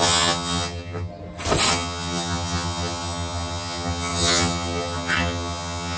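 Steel tube pieces being handled on a steel welding table: three short scrapes and a sharp click near the end.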